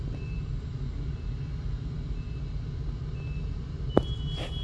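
Firefighters' air-pack (SCBA) alarms: short high beeps about once a second, then a steady high double tone from about four seconds in, signalling air packs that are dead. A sharp click, the loudest moment, comes just before the steady tone.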